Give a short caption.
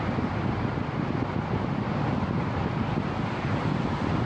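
Loud, steady rush of wind and road noise from a car driving through a road tunnel, with the microphone held out of the side window.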